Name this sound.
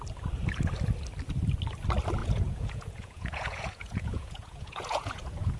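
kayak paddling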